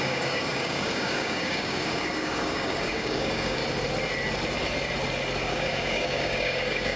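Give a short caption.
Sea-Doo's Rotax four-stroke engine running at a steady idle while being warmed up, with water flushed through its cooling system.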